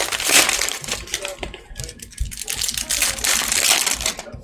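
Foil and plastic trading-card pack wrappers crinkling and tearing as packs are ripped open and handled. The sound comes in irregular bursts, with a quieter stretch about two seconds in.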